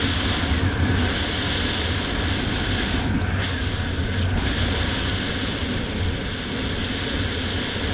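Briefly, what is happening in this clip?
Wind rushing over the camera microphone and urethane longboard wheels rolling on asphalt at speed down a steep road, a steady roar that slowly fades in the last part.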